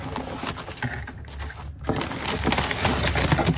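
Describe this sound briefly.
Packaging being unboxed by hand: a cardboard mailer box and paper being opened, and sticker and note-paper packs in clear plastic sleeves crinkling and rustling, with some tearing.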